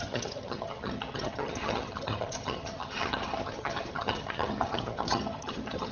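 A Doberman eating raw meat: a steady run of wet, clicking chewing and licking sounds.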